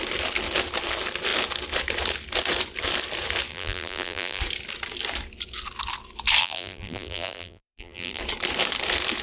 Taking snacks from the package and eating the snacks
bite, chips, crunch, eat, eating, feed, food, snack, snacks